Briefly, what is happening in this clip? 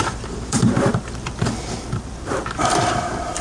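Scattered plastic clicks and taps of a 2.5-inch SSD in a rubber sleeve being pushed into its connector in a laptop drive bay and of its flat ribbon cable being handled.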